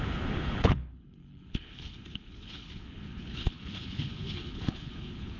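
Whitetail deer crashing off through dry leaves and brush just after an arrow shot, with a loud crack about half a second in and a few sharp snaps of twigs; the rustling stops suddenly near the end.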